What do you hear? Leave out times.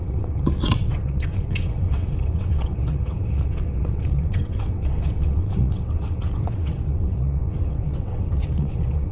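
Close-up chewing of Maggi instant noodles, with a fork clicking and scraping on a metal plate as more noodles are picked up, over a steady low hum. A few of the fork clicks are sharper than the rest.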